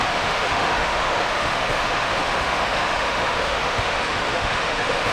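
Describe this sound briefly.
A steady, even rushing noise like heavy rain, with no tune or beat.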